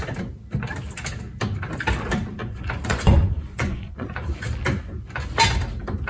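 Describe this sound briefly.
Car jack being pumped by its handle to lift the rear axle, a run of clunks and clicks.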